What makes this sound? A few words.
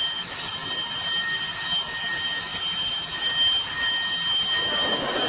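school bell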